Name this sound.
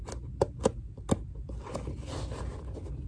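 hand tools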